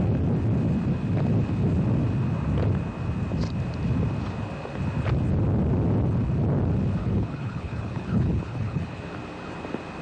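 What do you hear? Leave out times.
Wind buffeting a camcorder microphone: a low rumble that rises and falls in gusts, with a thin steady high whine underneath.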